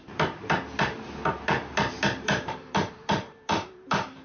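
Mallet tapping a soft floor pad onto the end of a wooden chair leg, in a steady run of quick strikes, about four a second.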